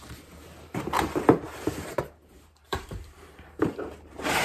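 Cardboard box and packaging being handled while parts are taken out: scattered knocks and scrapes, then a louder rustle about four seconds in.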